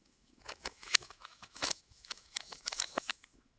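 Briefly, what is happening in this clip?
Soft paper packaging wrap rustling and crinkling as it is peeled off AirPods Max headphones, with scattered light clicks and taps.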